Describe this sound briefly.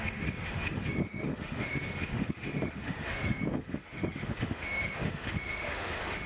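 Decorated heavy truck's diesel engine running at low speed through a manifold-split (mani-wari) exhaust, with an uneven low rumble.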